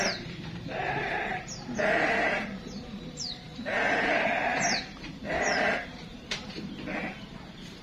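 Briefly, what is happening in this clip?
Goats bleating over and over.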